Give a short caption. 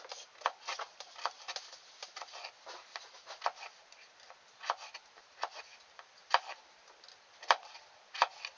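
Large kitchen knife cutting peeled raw potatoes into chunks on a wooden chopping board.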